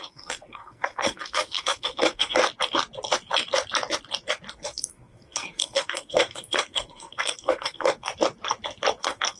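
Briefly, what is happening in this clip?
Close-miked chewing of butter chicken and rice eaten by hand.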